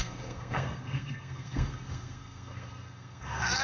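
A woman laughing: a few faint sounds at first, then near the end a loud laugh that rises into a high-pitched squeal.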